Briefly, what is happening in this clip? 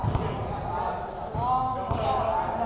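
A basketball bouncing a few times on a gym floor, with voices of players and spectators carrying through the large hall.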